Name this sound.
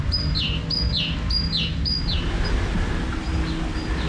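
bird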